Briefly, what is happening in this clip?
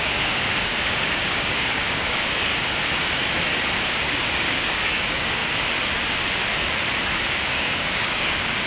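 Steady rushing of water from a tall mountain waterfall, an even, unbroken noise with no let-up.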